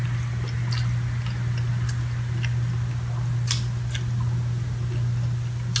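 Sparse small clicks and taps from handling shellfish and eating, scattered over a steady low electrical hum.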